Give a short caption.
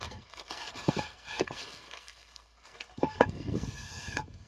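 Irregular sharp knocks and clinks from masonry work with silicate blocks, some ringing briefly, over a scraping hiss.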